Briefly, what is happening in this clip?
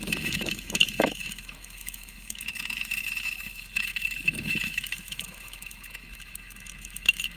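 Underwater recording of a 3-inch gold dredge's suction nozzle drawing in gravel: stones clatter and knock irregularly into the nozzle and hose over a steady drone from the dredge.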